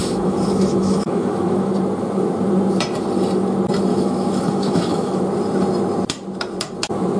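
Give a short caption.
Arc welding on steel plate.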